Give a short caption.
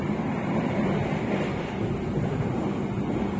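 Steady rumble of the Argo Bromo Anggrek passenger train running along the line.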